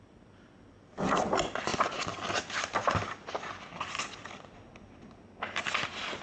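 Paper pages of a paperback picture book rustling and flapping as they are handled and turned: a longer spell of rustling with small clicks starting about a second in, then a short burst near the end.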